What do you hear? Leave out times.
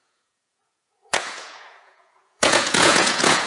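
A sharp firework bang.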